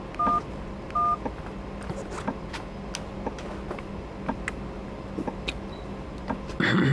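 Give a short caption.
Mobile phone keypad tones as a number is dialed.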